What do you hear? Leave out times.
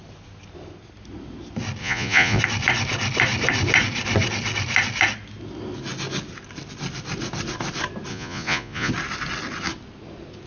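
A paintbrush scrubbing solvent over a valve radio's metal chassis in rapid short strokes.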